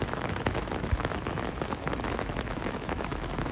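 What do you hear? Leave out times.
Steady heavy rain falling on the street and pavement, an even hiss of drops.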